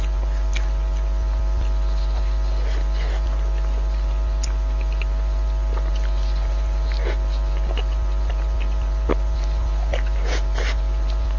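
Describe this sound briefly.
Steady low electrical hum, with scattered short wet clicks and smacks of a mouth chewing soft cake taken off a fork.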